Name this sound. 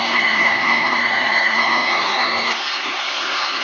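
belt sander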